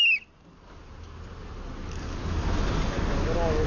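A shrill whistle blast that cuts off shortly after the start. After a brief dip, the low rumble of the bus's engine and road noise builds steadily louder.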